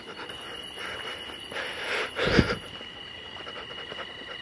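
Crickets chirping steadily, with one brief thump about two and a half seconds in.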